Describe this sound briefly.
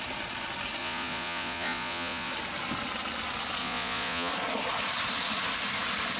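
Chicken curry and potatoes sizzling and frying in a black iron wok, with a few knocks of the metal stirring ladle.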